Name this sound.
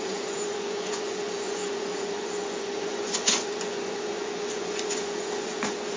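hum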